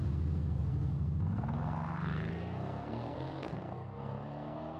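Mercedes-AMG GT's twin-turbo V8 accelerating hard from low revs. The engine note climbs steeply about one and a half seconds in, breaks with a short sharp crack at an upshift about three and a half seconds in, then climbs again.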